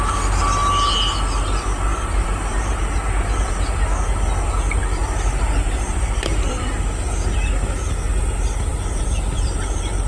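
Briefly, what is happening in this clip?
Outdoor background noise with a steady low rumble.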